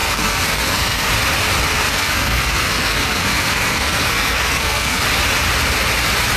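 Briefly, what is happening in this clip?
Heavy storm rain pouring steadily, with a fluctuating low rumble of wind underneath.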